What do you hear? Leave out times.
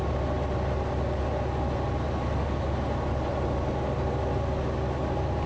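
Semi-truck cab interior at highway cruising speed.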